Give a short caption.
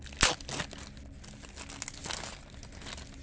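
Wrapper of a 1988 Score baseball card pack crinkling and tearing as it is pulled open by hand.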